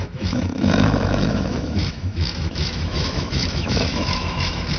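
A rag damp with lighter fluid scrubbing back and forth along a guitar's fretboard and frets to clean off grime, a rustling rub in quick strokes of about three a second, starting about half a second in.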